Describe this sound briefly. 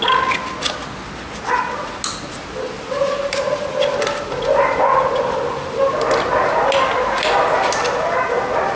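Sharp plastic clicks as electrical connectors are pushed onto the ignition coils of a 1.2 turbo petrol engine, with a dog whining and yipping in the background.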